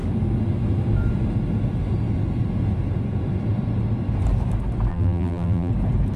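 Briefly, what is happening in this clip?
Steady, loud rumble inside the cabin of a Boeing 737 rolling along the ground after landing, from its engines and its wheels on the pavement.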